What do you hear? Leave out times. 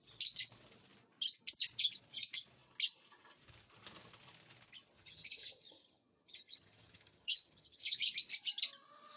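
Small pet parrots chattering.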